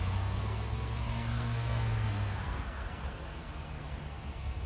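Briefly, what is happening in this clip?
Jet airliner taking off.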